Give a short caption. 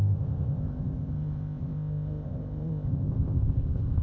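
2006 Dodge Viper SRT-10's 8.3-litre V10 under acceleration.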